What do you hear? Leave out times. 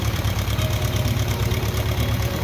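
John Deere 2120 tractor engine running steadily, heard close beside its upright muffler, a strong low thrum.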